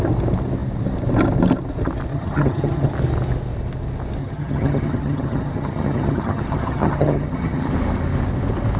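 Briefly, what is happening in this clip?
Wind buffeting the microphone of a hood-mounted camera over the low rumble of a car driving slowly.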